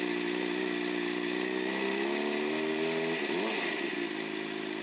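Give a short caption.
Suzuki GSX-R sport bike's inline-four engine idling steadily.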